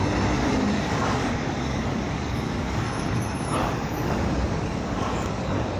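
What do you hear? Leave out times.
Steady city street traffic noise.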